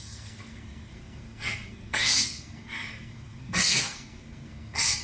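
Five short, faint breathy puffs of air, like someone breathing out sharply or softly hissing, about a second apart.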